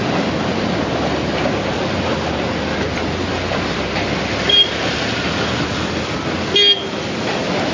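Two short horn toots about two seconds apart, over a steady rushing noise.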